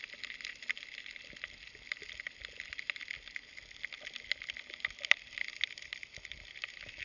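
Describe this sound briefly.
Underwater sound picked up by a GoPro in its waterproof housing.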